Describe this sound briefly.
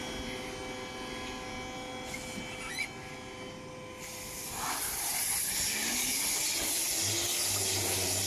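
Kuhn i-BIO+ round baler-wrapper running steadily, driven by a Landini 7-160 tractor with its PTO in 540ECO under light load.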